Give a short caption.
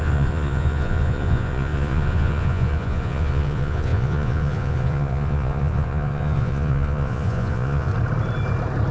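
Outboard motor of a small skiff running steadily, a constant low hum, as the boat moves across the river.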